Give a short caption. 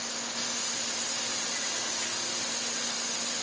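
Makino SNC64-A15 CNC vertical machining center running under power.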